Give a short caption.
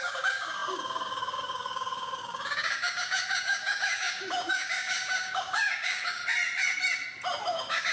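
Laughing kookaburra giving its laughing call: a long, unbroken run of rapid, rhythmic chuckling notes that swoop up and down in pitch.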